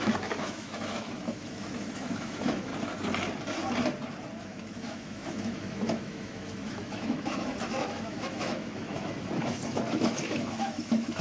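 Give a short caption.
Hidromek backhoe loader's diesel engine running steadily under hydraulic load, with the rear backhoe bucket scraping and knocking through stony soil and gravel in irregular bursts.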